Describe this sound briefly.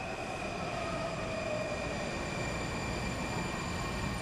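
Washington Metro subway train at the platform, its steady rumble carrying several thin high squealing tones from the wheels and brakes.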